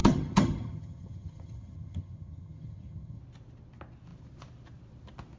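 Hands slapping the bottom of an upturned angel food cake tube pan on a wooden cutting board to loosen the cake: three quick knocks, about three a second, that stop about half a second in, then only a few faint light taps.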